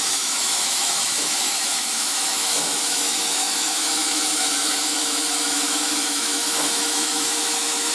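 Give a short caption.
Portable electric winch motor running steadily under load, a hum with a whine and hiss as it reels in wire rope to pull a car.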